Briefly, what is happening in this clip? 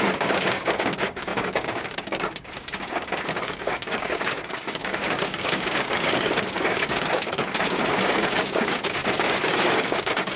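Heavy rain mixed with hail pelting a car's roof and windscreen, heard from inside the cabin as a dense, unbroken drumming.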